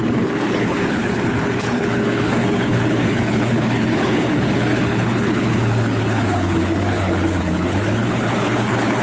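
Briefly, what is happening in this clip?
2006 John Deere 328 skid steer's 82 hp turbo diesel running at steady working revs as the loader drives and works.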